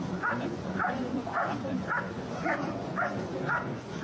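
German Shepherd Dog barking steadily at a protection helper while guarding him, about two barks a second in an even rhythm.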